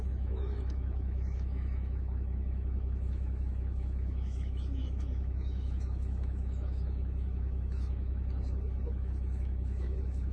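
A vehicle engine idling with a steady low rumble that holds level throughout, with faint voices and small sounds above it.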